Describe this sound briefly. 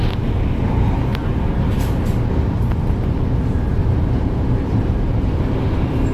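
Hong Kong MTR train heard from inside the carriage while running at speed: a steady low rumble of wheels on track.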